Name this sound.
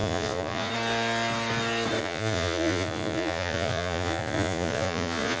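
orbital sander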